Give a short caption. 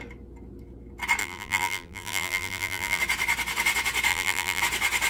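Whole nutmeg being grated by hand: quick, even rasping strokes.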